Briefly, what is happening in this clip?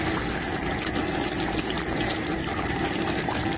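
Thick curry sauce of chicken tikka masala simmering in a pan, bubbling faintly with many small pops over a steady low hum.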